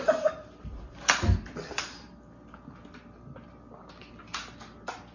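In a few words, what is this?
plastic bottle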